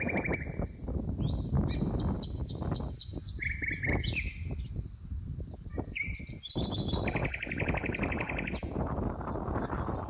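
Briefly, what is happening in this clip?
Songbirds singing throughout in short, repeated high-pitched phrases and trills. A steady rushing noise runs underneath.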